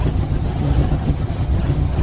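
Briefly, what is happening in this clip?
Steady rumble of a Northstar commuter train's passenger coach running at speed, heard from inside the car: wheels on the rails and the car body, with no letup.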